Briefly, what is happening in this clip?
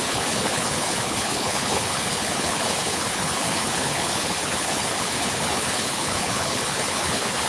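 Steady, unbroken rush of flowing water: an even hiss that does not change.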